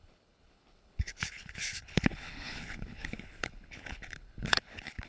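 Close rustling and scraping of clothing and gear against the worn camera, with irregular knocks and clicks, starting suddenly about a second in after a quiet opening.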